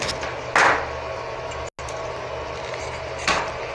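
A single sharp knock or clack about a second in, followed by low steady room noise and a softer rustle near the end.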